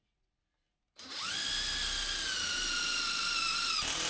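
Power drill driving a screw into plywood: the motor starts about a second in with a loud, steady high whine that sags a little in pitch, then changes near the end as the screw pulls right through the ply.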